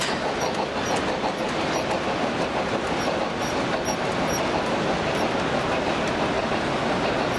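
Model steam locomotive and a long train of open wagons running along the layout track, with small repeated clicks of the wheels over the rail joints, over a steady hall hubbub.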